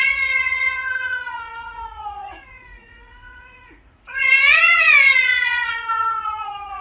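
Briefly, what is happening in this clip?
Domestic cat giving several long, drawn-out meows, each falling in pitch.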